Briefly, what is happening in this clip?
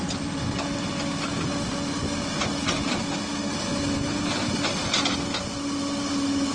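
Hidromek hydraulic excavator's diesel engine and hydraulics running steadily under load, with a steady whine over the engine hum. The bucket scrapes and knocks through stony soil.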